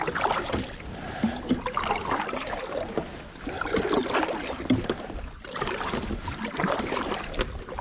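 Kayak being paddled: the double-bladed paddle dipping and pulling through the water in repeated strokes, with splashing.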